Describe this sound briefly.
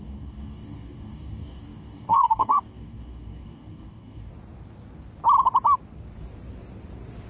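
A zebra dove (merbuk) cooing.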